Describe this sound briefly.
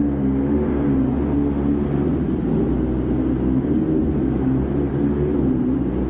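A motor vehicle's engine running steadily at low revs, close up, with a low rumble and a slightly wavering pitch.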